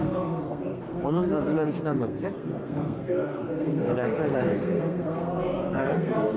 Karaot Village, Torbali İzmir / Turkey - Karaot Village, Torbalı İzmir / Turkey
the coffee shop / kahvehane in a small village, the men are chatting and enjoying their tea
Izmir Province, Turkey, 8 February 2011